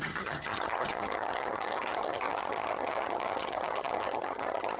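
Audience applauding: many people clapping steadily in a room.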